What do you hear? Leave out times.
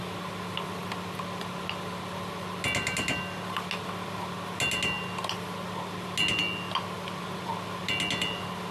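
A utensil scraping and clinking inside a small tin can to work tomato paste out. Scattered light clicks come first.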